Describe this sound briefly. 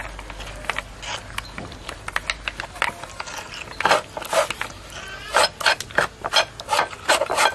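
Cast-metal meat grinder clogged with tomato.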